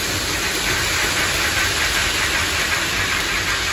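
Orient Express model train running past on elevated track: a steady hissing rattle of wheels on rails and motor whir.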